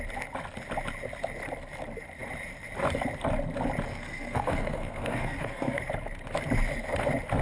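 Choppy sea water splashing and slapping against the hull of a sit-on-top fishing kayak as it is paddled, with irregular louder splashes from waves and paddle strokes.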